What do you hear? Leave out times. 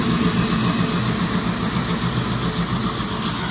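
Two streamlined GM class diesel-electric locomotives, powered by EMD 567 two-stroke V16 diesels, running steadily as they pull away.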